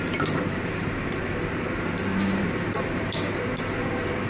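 Dried red chillies and a bay leaf frying in hot oil in a kadai: a faint steady hiss with scattered sharp pops and crackles, about half a dozen over the few seconds.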